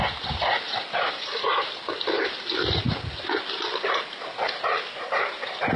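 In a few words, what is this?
dog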